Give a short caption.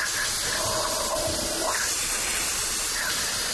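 Aerosol can of non-chlorinated brake parts cleaner spraying onto the inside of a transmission case to clean it.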